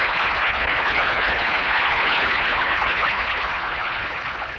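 Crowd applauding steadily, fading away near the end.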